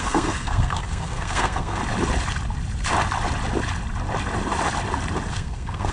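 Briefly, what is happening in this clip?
Water splashing and sloshing irregularly as someone wades through a shallow, weedy pond and works a cover trap into the water, over a steady low rumble.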